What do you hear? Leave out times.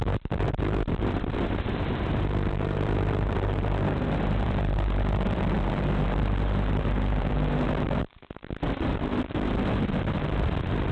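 FPV quadcopter in flight, its motors buzzing steadily with a constant hum underneath and some wavering in pitch. The sound drops out briefly a few times.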